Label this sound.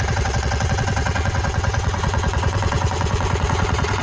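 engine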